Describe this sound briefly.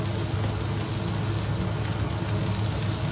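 Beef steak cubes sizzling in a frying pan over a steady low hum.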